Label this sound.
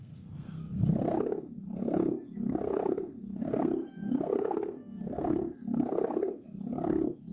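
kite hummer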